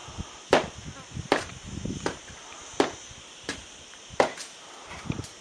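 Foam pool noodles clashing in a mock sword fight: about eight sharp whacks, roughly one a second.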